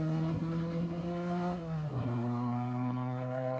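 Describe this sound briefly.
Škoda Favorit rally car's 1.3-litre four-cylinder engine at high revs under full throttle, its pitch stepping down at upshifts.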